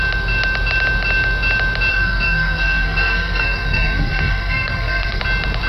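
Railroad grade-crossing warning bell ringing steadily with a high two-tone sound, warning that a train is approaching. Faint clicks are scattered through it.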